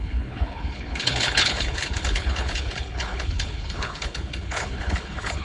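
Riding an SLI double chairlift: a steady low rumble with irregular clicking and clatter from about half a second in, from the haul rope and chairs running over the tower sheaves.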